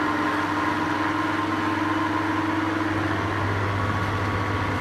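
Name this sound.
machine hum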